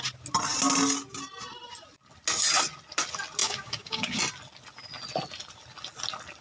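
Metal spatula clinking and scraping against a stainless steel kadai as a curry is poured in from a steel bowl and stirred. There is a quick run of knocks at the start, then lighter, scattered clinks.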